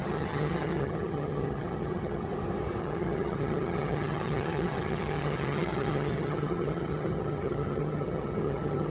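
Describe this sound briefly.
Allegro 9538-25 explosion-proof confined space blower running steadily: a constant motor hum with the rush of its fan.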